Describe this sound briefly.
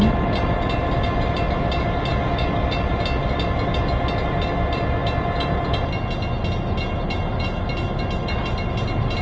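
EMD GP9 diesel-electric locomotive's V16 engine idling.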